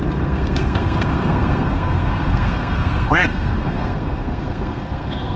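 Steady low rumble of road traffic and open-air noise, with one short rising squeak about three seconds in.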